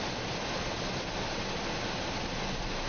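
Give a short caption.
Muddy floodwater rushing down a rocky stream cascade in a loud, steady torrent: a hill stream in spate after heavy rain.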